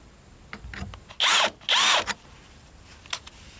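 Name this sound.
drill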